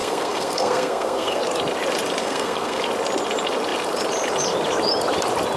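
Flock of Eurasian teal with a few short, high whistled calls scattered through, over a steady outdoor hiss.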